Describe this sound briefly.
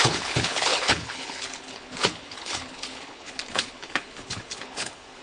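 Steel meat hooks clinking and scraping on the rim of a clay jar oven as meat is hung and handled.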